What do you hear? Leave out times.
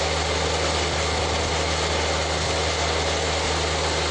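Diesel engine of a tracked excavator running steadily.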